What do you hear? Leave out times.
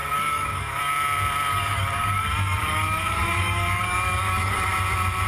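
A 100cc two-stroke go-kart engine heard from on board at racing speed, its revs rising and falling again and again through the corners and straights.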